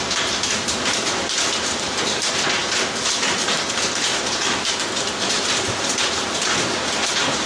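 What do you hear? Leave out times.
Heavy rain falling steadily, a dense patter of individual drops hitting close by, heard from inside a vehicle.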